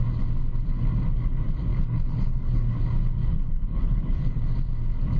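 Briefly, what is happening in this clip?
ATV engine running steadily at cruising speed, with tyre noise on gravel and wind noise over it.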